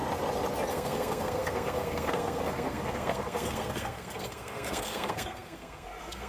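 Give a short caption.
Diesel engines of heavy earthmoving machinery running steadily.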